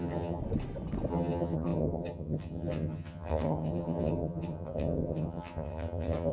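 Muffled underwater churning and gurgling picked up by a submerged camera: exhaled air bubbling from hookah divers' regulators, with scattered sharp clicks.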